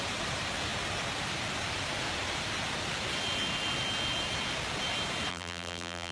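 Steady, loud rushing noise of a torrent of mud and water from a burst dam.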